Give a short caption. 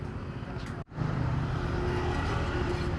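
Roadside street ambience: a steady low rumble of passing traffic.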